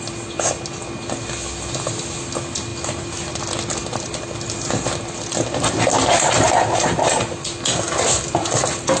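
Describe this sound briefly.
A wooden spoon stirring a thick croquette béchamel in a stainless steel pot.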